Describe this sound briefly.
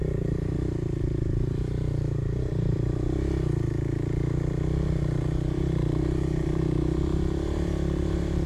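Dirt bike engine running at fairly steady revs while ridden off road.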